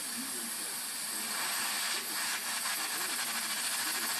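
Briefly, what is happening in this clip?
Steam hissing steadily from a Kamenstein locomotive-shaped tea kettle heating on a gas burner.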